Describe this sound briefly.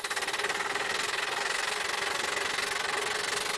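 Steam traction engine working under load pulling a gang plough, its exhaust chuffing in rapid, steady beats with a hiss of steam.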